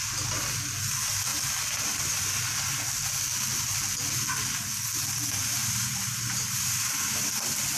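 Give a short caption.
Bean sprouts and vegetables sizzling in an oiled wok while being stirred and tossed with a spatula: a steady frying hiss over a low hum, with a few clicks of the utensil against the pan.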